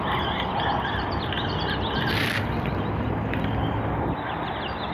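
Lakeside ambience: small birds chirping in quick short notes, and a frog croaking low, with one brief sharp knock about two and a half seconds in.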